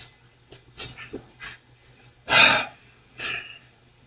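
Short, soft breathy exhalations from a man close to the microphone, the loudest a puff of breath about two and a half seconds in, with a faint steady low hum beneath.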